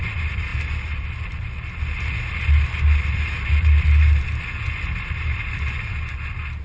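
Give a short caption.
A vehicle driving on a narrow paved road, heard through a camera mounted outside the vehicle: wind buffets the microphone over a low rumble.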